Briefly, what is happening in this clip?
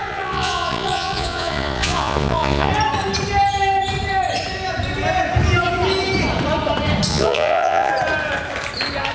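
Basketball bouncing and being dribbled on a hardwood gym floor during play, with players' voices calling out throughout. The sound echoes in a large gymnasium.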